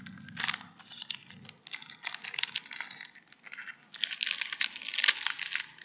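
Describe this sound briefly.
Plastic wrappers of Cookania WayFar wafer packets crinkling in irregular bursts as hands shuffle and line up the packets.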